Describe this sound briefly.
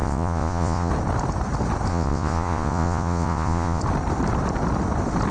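Steady wind rushing over the microphone of a camera mounted on a 2006 Mini Cooper S driving at road speed, with tyre and road noise underneath.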